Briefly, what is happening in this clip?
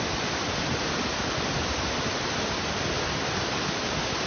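Vinnufossen waterfall's white water rushing down rocky cascades.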